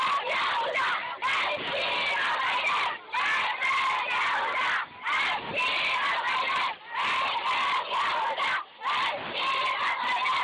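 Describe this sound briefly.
A large crowd of children shouting and chanting together, loud and sustained, with short breaks between phrases.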